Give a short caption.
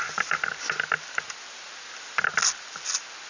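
Scattered clicks and short rustles from a paramotor harness, risers and lines being handled close to the microphone, irregular and with quiet between them; no engine running.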